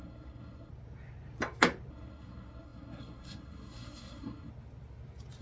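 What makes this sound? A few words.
handling noise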